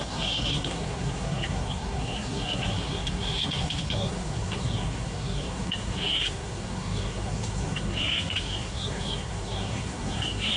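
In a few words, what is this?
birds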